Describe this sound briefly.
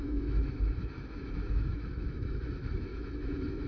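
Bicycle tyres rumbling on fresh asphalt while riding, with wind rushing on the microphone.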